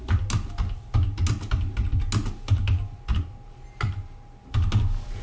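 Typing on a computer keyboard: a quick, uneven run of key clicks as a password is entered, pausing briefly near the end before a few more keystrokes.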